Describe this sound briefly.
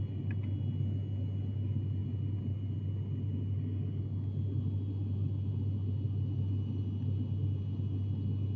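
Steady low drone of an ATR turboprop airliner's engines and propellers heard from inside the cabin in flight.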